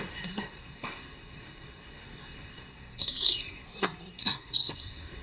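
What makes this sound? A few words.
knife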